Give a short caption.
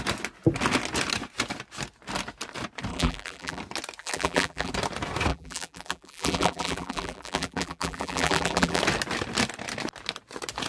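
Plastic and paper packaging crinkling and rustling in irregular bursts as hands pack orders: cellophane candy wrappers and paper.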